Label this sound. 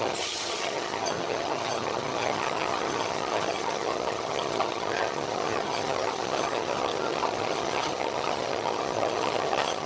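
subway train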